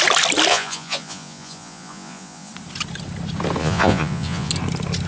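A short splash of water as a bass is let go over the side, then, from about three seconds in, the steady low whir of a Native Watercraft Slayer Propel kayak's pedal drive as the kayak is pedalled forward, with a single knock about four seconds in.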